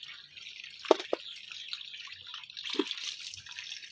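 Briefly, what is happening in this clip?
Water dripping and sloshing as hands squeeze and rub wet chopped mustard greens and spinach while washing them, with scattered small drips and plops.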